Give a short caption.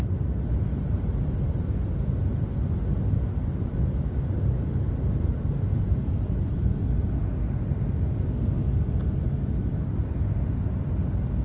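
Airliner cabin noise during the descent for landing: a steady low rumble from the aircraft in flight, heard from a window seat.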